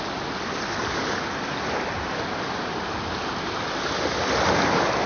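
Ocean surf: waves breaking and washing in as a steady rush, with one wave swelling louder about four and a half seconds in.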